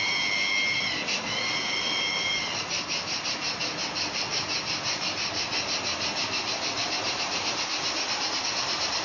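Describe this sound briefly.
MERKUR steam sound module in a JEP 141 P tinplate model steam locomotive playing rapid, steady steam-engine chuffing as the locomotive runs.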